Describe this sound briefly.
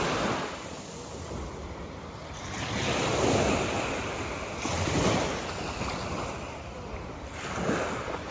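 Small waves washing up onto a sandy beach.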